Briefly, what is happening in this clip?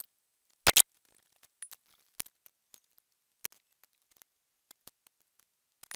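Irregular light clicks and taps of a metallic Sharpie marker's tip dotting onto a ceramic mug.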